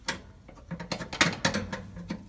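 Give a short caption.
Fir twigs crackling in a fireplace fire.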